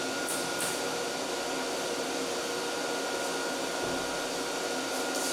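Steady mechanical hum and hiss of room equipment, like fans running, with a few faint brief rustles about half a second in and near the end.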